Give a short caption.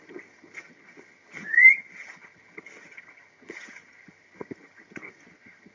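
A person whistling to call dogs.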